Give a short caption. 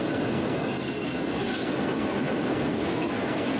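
Freight train of boxcars rolling through a grade crossing: a steady rumble and clatter of steel wheels on the rails, with brief high wheel squeals several times.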